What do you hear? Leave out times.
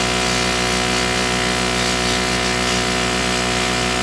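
Airbrush compressor running with a steady buzzing hum, under the hiss of the airbrush spraying.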